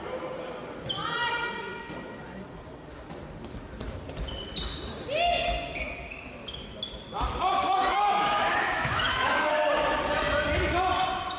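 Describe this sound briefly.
A handball being bounced and thrown on a sports-hall floor during play.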